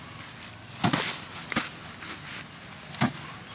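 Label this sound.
rice threshing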